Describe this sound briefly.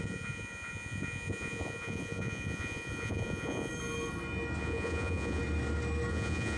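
Level crossing warning bells ringing steadily while the red lights flash.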